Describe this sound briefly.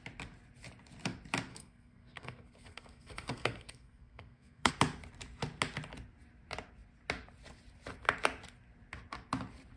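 Small screwdriver working the bottom-cover screws of a laptop: irregular sharp clicks and light scraping of the tool against the screws and case, in short clusters.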